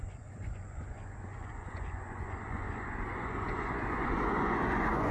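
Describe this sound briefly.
An SUV driving past on an asphalt road.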